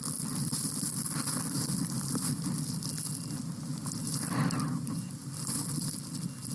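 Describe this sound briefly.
Crackling rustle of a shirt sleeve and arm rubbing close against a wired headset microphone.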